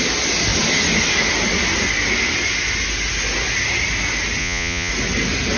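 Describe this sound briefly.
Car wash high-pressure wand spraying water onto a car's body and wheels: a steady, loud hiss of spray.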